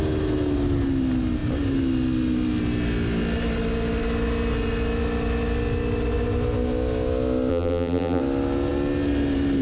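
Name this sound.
motorcycle engine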